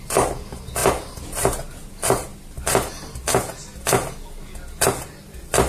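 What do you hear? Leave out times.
Chef's knife chopping a garlic clove on a plastic cutting board.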